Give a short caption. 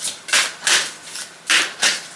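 A deck of tarot cards being shuffled by hand.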